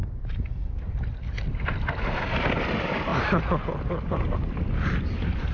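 Wind buffeting the microphone with a steady low rumble. About two seconds in there is a rushing splash and slosh of water as a person in a wetsuit lowers into a hole cut in lake ice, and a laugh comes at the very end.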